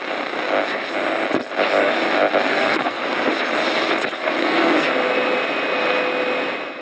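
Intro sound under a title card: a dense, steady rushing noise with a few clicks, fading out near the end.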